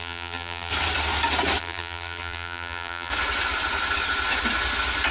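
Jeep CJ engine running steadily near idle as the rock crawler eases over boulders, with a few brief clicks about a second in and again near the end.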